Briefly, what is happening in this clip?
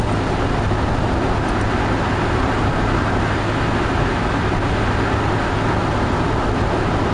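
Steady road and engine noise inside a car cruising at highway speed, with a constant low hum under the tyre rumble.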